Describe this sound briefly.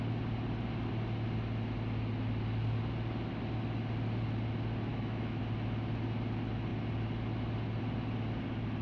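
Van's RV-7's UL Power engine and propeller in flight, heard inside the cockpit as a steady, unchanging drone with a strong low hum and a haze of airflow noise.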